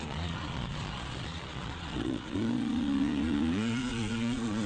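A 2020 KTM 300 XC TPI's fuel-injected single-cylinder two-stroke engine running under a trail ride, steady at low revs at first, then revving up about two and a half seconds in and holding higher revs before backing off near the end.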